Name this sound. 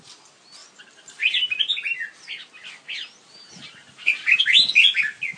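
songbird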